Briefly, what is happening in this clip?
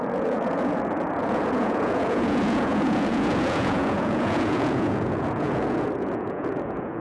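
Sukhoi Su-35 fighter jet's twin engines heard from the ground as it flies overhead.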